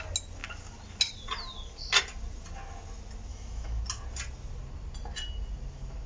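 Scattered metallic clicks and taps from a Stilson pipe wrench gripping a steel bar clamped in a bench vise, as the bar is twisted cold, with one short squeak about a second in. A steady low rumble lies underneath.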